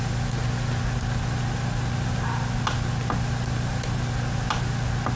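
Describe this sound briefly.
Steady low electrical hum from the recording setup, with about eight short, sharp mouse clicks scattered through it.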